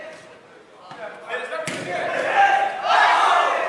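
Players calling and shouting to each other during an indoor soccer game, loudest in the second half. About two seconds in there is one sharp impact, a ball being struck.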